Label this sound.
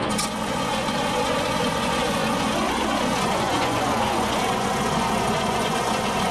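tractor engine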